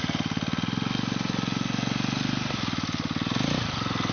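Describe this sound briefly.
Quad bike engine running and being revved while it is ridden.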